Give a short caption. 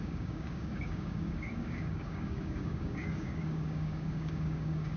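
Steady low rumble of a Boeing 767's engines and rushing air heard inside the passenger cabin on the landing approach.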